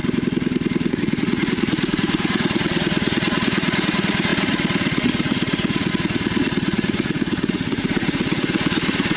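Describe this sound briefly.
A 212cc single-cylinder four-stroke small engine running steadily under load, driving a kayak's propeller, with the propeller churning and splashing the water close by.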